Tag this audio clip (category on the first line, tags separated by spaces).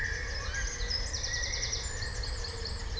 Soundscapes > Nature
field-recording soundscape phenological-recording nature alice-holt-forest meadow natural-soundscape raspberry-pi